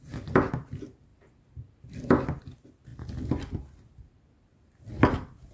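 Kitchen knife cutting slices from a loaf of homemade chicken ham and meeting a wooden cutting board, four cuts a second or two apart.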